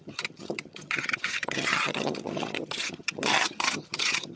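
Adhesive tape being pulled off its roll and wrapped around a wooden pole, in a run of repeated rasping rips.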